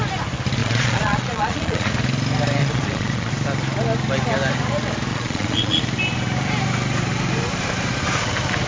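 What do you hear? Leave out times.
Heavy diesel truck engine running at low speed.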